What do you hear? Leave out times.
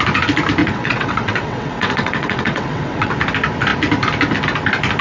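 Fast typing on a mechanical computer keyboard.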